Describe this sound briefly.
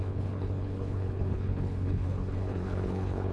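Suzuki GSX-R150's single-cylinder engine running at cruising speed, its pitch rising and falling several times with the throttle.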